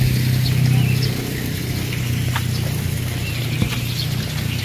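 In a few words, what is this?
birds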